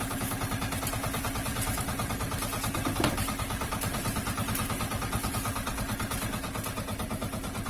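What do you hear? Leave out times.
Outrigger fishing boat's small engine running steadily at an even speed, with a few short knocks.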